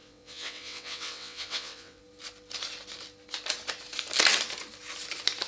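Paper wrapping cut from a printed book page being unfolded and pulled open by hand: irregular crinkling and rustling, with a louder crinkle about four seconds in.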